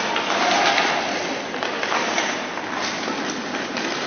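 Ice hockey play: skate blades scraping and carving on the rink ice, with scattered clacks of sticks and puck and one sharper clack near the end.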